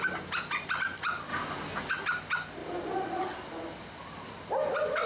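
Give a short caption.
Dog whining and yipping in quick, repeated short calls, sped up so they sound high and hurried.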